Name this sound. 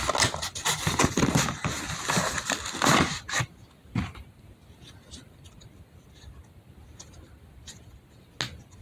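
packaging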